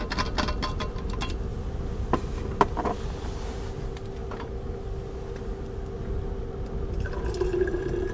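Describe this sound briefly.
Metal clinks and knocks as a steel thermos and cups are handled.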